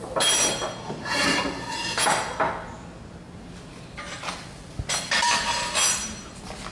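Kitchen clatter: metal utensils clinking against pots and glass, in several short bouts with pauses between.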